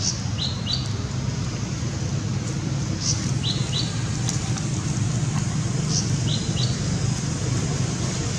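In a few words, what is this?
bird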